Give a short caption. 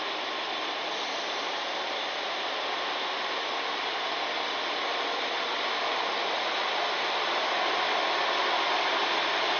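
Diesel engines of KiHa 40 and KiHa 47 railcars running as the train pulls slowly past.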